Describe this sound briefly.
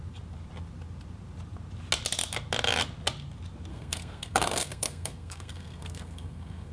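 Scattered small clicks and taps of hands working on a laptop's motherboard and its plastic ribbon-cable connectors.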